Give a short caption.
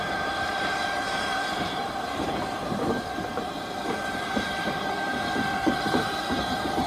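LSWR S15 4-6-0 steam locomotive No. 506 and its tender coasting slowly into a station, growing louder as it approaches, with clanks and knocks from wheels and rail joints over a steady high-pitched squeal.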